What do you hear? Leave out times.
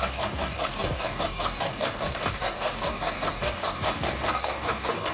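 An electric-motor-driven chaff cutter running and chopping green fodder.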